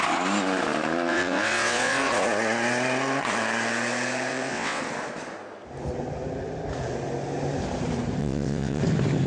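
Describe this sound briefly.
Ford Fiesta Rally3's turbocharged 1.5-litre three-cylinder engine pulling hard through tight bends, revving up and dropping back at each gear change as the car comes past, over several separate passes.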